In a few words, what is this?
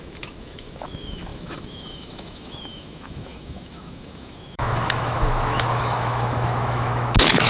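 shotgun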